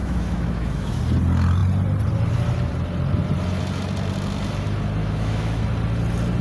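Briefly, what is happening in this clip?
A car's engine and road noise heard from inside the moving car.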